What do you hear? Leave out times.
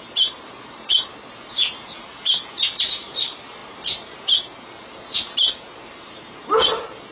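House finch chirping.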